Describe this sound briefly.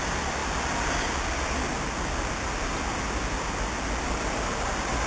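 Steady low rumble with a hiss of railway station noise, with trains at the far end of the tracks. No single event stands out.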